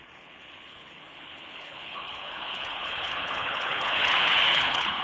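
A car driving past on a wet, snowy road: the hiss of its tyres swells steadily, peaks about four seconds in, then starts to fade.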